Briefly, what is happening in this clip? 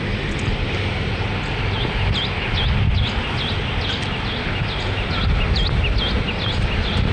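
Small birds chirping.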